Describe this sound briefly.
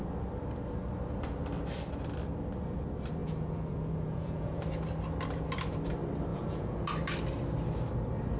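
Low steady rumble of room noise with a few sharp clicks and knocks scattered through it.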